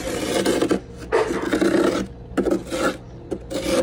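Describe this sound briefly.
Heavy frost being scraped off the inside walls of a freezer with a white plastic utensil.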